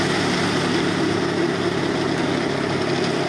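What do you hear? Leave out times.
British Army Warrior tracked infantry fighting vehicle on the move, its V8 diesel engine running steadily under a dense rattle from the tracks on tarmac.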